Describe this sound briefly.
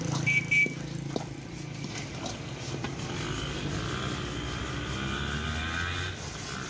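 A metal scoop scraping and stirring hot sand in a large iron wok, and a perforated metal sieve shaken to sift the sand off sand-roasted kernels, with street traffic behind.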